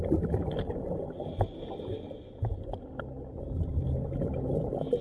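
Muffled underwater noise picked up through an action camera's waterproof case: a dense low rumble with scattered clicks and knocks, and a hiss twice. A steady low hum comes in about halfway through.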